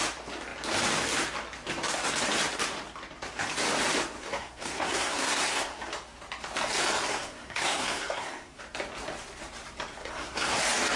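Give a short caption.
Brown kraft paper crinkling and rustling in irregular bursts as it is pulled open and unwrapped from around a potted plant.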